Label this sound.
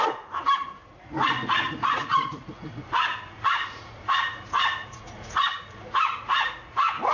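dog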